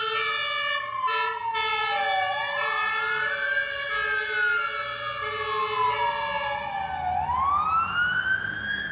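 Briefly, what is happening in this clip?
Fire engine siren on an emergency run.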